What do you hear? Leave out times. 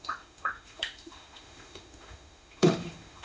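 Coolant being poured from a bottle into a PC water-cooling reservoir: a run of about ten small drips and splashes.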